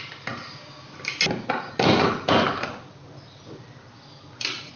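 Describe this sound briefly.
Small metal parts of a Makita HR2451 rotary hammer drill's gear housing clinking and clicking as they are fitted together by hand: an irregular run of sharp metallic clicks and knocks, a few of them much louder than the rest.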